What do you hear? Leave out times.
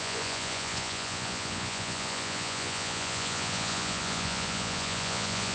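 Heavy monsoon rain pouring steadily onto a wet, flooded street, a continuous hiss.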